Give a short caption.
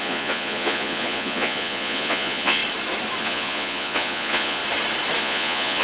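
A steam-hauled train running, heard from a carriage window: a steady rush of wheels on the track, steam and wind.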